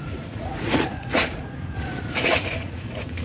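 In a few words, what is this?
rooster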